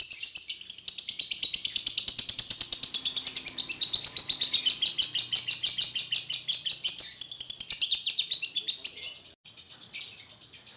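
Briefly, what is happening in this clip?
Male lovebird in breeding condition singing: long, very fast, high-pitched chattering trills. They come in three loud stretches, with softer twittering between.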